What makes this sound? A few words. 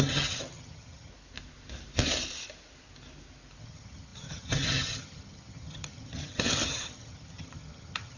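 thread through fabric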